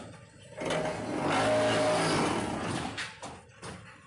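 Automatic fly ash brick making machine working through its cycle: a sharp clank at the start, then about a second in a loud, steady mechanical noise for some two seconds that fades away, and another knock near the end.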